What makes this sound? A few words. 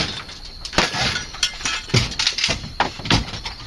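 shotgun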